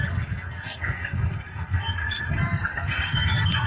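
Wind buffeting the microphone, an uneven low rumble that rises and falls, with a few faint, short high-pitched chirps over it.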